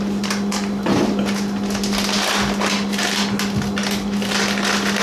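Plastic spice packet of curry powder crinkling and crackling irregularly as it is handled and opened, with a sharper knock about a second in. A steady low hum runs underneath.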